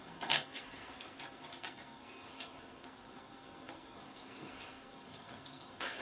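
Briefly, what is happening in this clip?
Steel parts of a lathe's compound slide handle and end nut clinking as they are fitted by hand.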